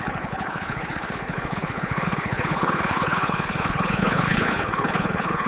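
Jawa motorcycle engine running on the move, a rapid steady beat of firing pulses that grows louder around three and a half to four and a half seconds in and then eases back. It is running smoothly on its new battery.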